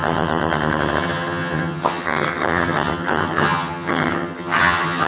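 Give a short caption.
Table tennis ball struck on backspin serves and bouncing on the table, about four serves in a row. Each run of bounces quickens into a rapid patter as the ball settles.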